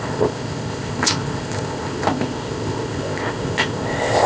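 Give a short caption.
Close-miked eating sounds of a person eating rice and buffalo meat by hand.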